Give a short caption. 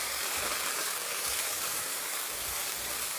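Wet onion and garam masala paste sizzling in hot oil in a kadhai, with a steady hiss as it is stirred with a wooden spatula.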